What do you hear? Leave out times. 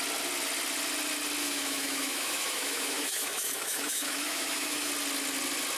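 Carburetted four-cylinder engine of a VAZ-2110 running unevenly.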